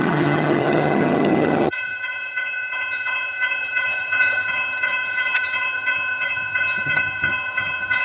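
A vehicle engine and road noise, cut off suddenly about one and a half seconds in. After that a railroad grade-crossing warning bell rings steadily, about two strikes a second, each strike dying away before the next.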